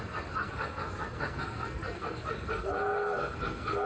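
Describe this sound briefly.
Carnival kiddie train ride sounding its horn.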